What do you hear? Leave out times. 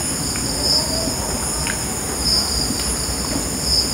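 Crickets chirping steadily in a thin, high, pulsing trill.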